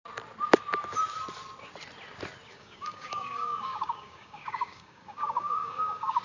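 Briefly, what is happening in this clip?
After a brief silence, a bird calls over and over, faintly.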